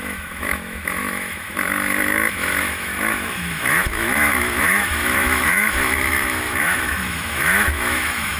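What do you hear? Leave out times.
Honda motocross bike's engine, heard from a camera mounted on the bike, revving up and down over and over as the rider accelerates, shifts and rolls off the throttle, with wind buffeting the microphone.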